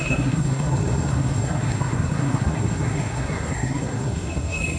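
Steady low hum of a running motor, like an idling engine, with two brief faint high chirps, one just after the start and one near the end.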